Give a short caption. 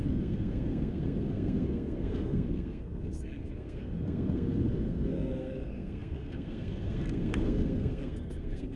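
Wind rushing over an action camera's microphone in flight under a paraglider.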